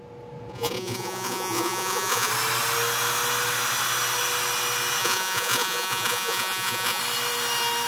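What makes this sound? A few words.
router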